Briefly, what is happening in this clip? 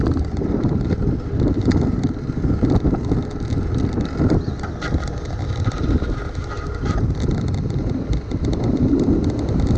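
Fixed-gear bicycle riding on a wet road: steady rushing noise of tyres and wind buffeting the microphone, with many scattered sharp ticks.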